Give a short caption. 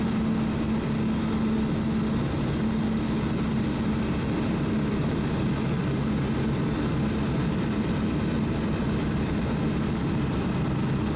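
Aircraft cabin noise: a steady, unchanging engine drone with a low hum, heard from inside the cabin in flight.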